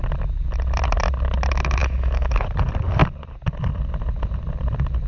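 Car driving: a steady low rumble of engine and road, with wind noise over it and a sharp knock about three seconds in.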